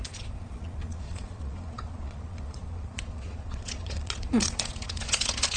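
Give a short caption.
Bite and faint chewing of a crispy, chocolate-coated protein bar.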